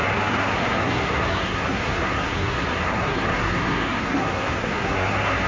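Steady rumble of distant road traffic: an even, unbroken noise with a low hum underneath.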